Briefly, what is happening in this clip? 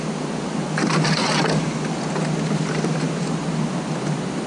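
Eastern gray squirrel's claws scrabbling on a wooden fence as it climbs.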